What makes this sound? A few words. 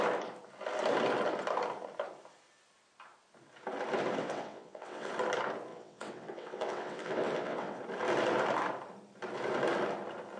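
horse grooming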